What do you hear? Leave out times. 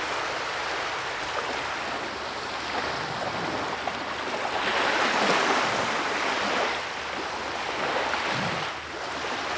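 Recorded ambience of ocean waves breaking, played back over a hall's speakers.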